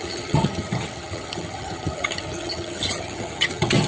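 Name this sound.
hammer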